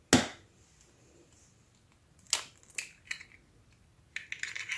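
An egg being cracked on a stainless steel mixing bowl: a sharp tap near the start, three more taps a little past halfway, then a quick run of small clicks near the end as the egg is opened.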